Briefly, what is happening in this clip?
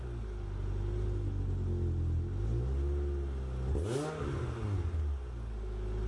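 2005 Chevrolet Cobalt SS's supercharged 2.0 L four-cylinder, breathing through a long-tube header, catless downpipe and 2.5-inch ZZP exhaust, idling steadily with a deep tone shortly after a cold start.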